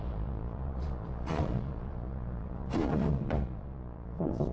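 Wooden knocks and clunks as the plywood fuselage sides of a wooden ultralight are pushed in and worked against their blocks on the workbench. One comes about one and a half seconds in, a louder one about three seconds in, and two quick ones near the end.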